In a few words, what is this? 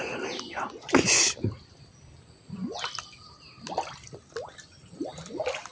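water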